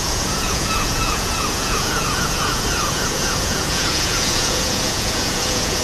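A small bird singing a quick run of about a dozen short repeated notes, about three a second, rising a little in pitch and then falling away, over a steady hiss.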